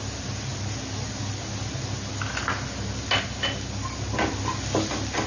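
Chopped onions and green chillies frying in butter in a non-stick kadai: a steady sizzle, with sharp ticks and pops scattered through the second half.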